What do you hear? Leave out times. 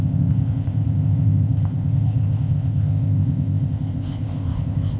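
Engine of the 10¼-inch gauge Alan Keef No. 54 'Densil' miniature railway locomotive running steadily as it hauls a train past.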